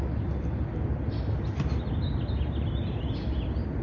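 Steady low outdoor background rumble, with faint small-bird chirps from about one and a half seconds in until near the end.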